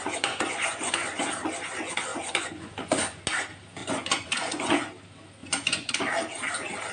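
A metal spoon scraping and stirring thick, crumbly egg-yolk halwa in a metal kadhai. It goes in quick, uneven strokes of spoon on pan, with a few short pauses.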